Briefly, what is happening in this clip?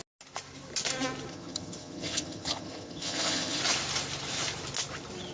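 Dry twigs and branches snapping and crackling as they are broken by hand.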